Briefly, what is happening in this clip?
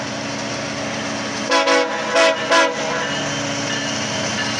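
Diesel freight locomotives approaching and passing, engines running with a steady rumble.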